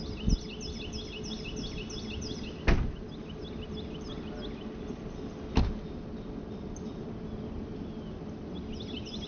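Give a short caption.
Electric mobility scooter's drive motor humming steadily as it rolls along a paved street, with a few sharp knocks as it jolts over the pavement.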